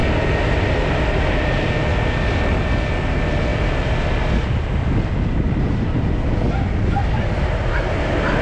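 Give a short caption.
Honda PCX 150 scooter's single-cylinder engine running at cruising speed under heavy wind rumble on the helmet-camera microphone. It stays steady throughout.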